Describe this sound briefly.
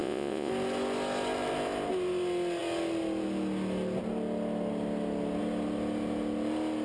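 Grand Stock race car's engine heard from inside the car.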